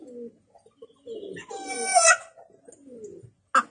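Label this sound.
chicken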